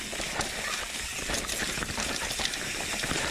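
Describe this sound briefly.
Mountain bike riding down a rough dirt trail.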